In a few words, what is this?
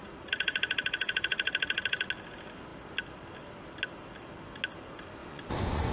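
city traffic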